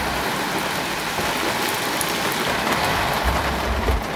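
Steady rain falling on a campervan, heard from inside as an even hiss of drops on the roof and windows. A low rumble swells briefly about three and a half seconds in.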